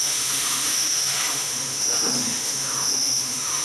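Insects chirping: a steady high trill with short chirps in groups of three, repeating about once a second.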